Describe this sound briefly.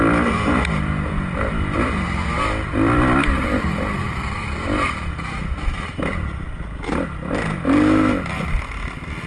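Dirt bike engine heard from on board, revving up and down over and over as the throttle opens and closes, with knocks and rattles from the bike over rough ground.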